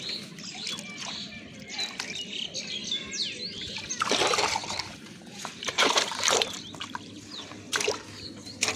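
Carp splashing in a metal bucket of water, in a few short, sharp bursts in the second half. Small birds chirp in the first half.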